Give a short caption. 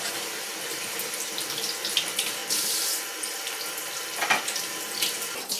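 Kitchen faucet running water onto a head of cabbage held in a stainless steel sink, a steady splashing with a few louder spatters as it is turned under the stream.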